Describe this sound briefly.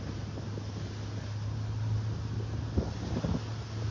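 Wind buffeting the microphone over the steady low drone of a boat's motor, with water rushing past.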